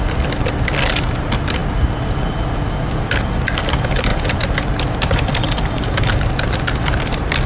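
Colour pencil scratching and tapping on paper in quick, irregular strokes over a steady low hum.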